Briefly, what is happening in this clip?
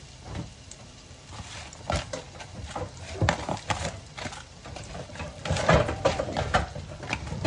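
Breaded cutlets deep-frying in a pan of hot oil, crackling, with irregular taps and knocks of chopsticks against the pan.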